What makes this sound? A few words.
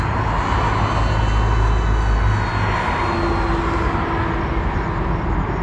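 FPV drone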